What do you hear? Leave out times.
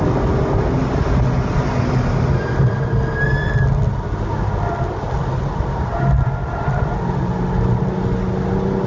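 Porsche 911 Targa's flat-six engine running hard on track at about 4,000 to 5,200 rpm, its pitch rising and falling again and again through gears and corners, over heavy road and wind noise.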